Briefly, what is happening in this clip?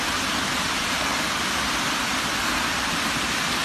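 Rainwater runoff rushing down a stepped street after heavy rain, like a small waterfall.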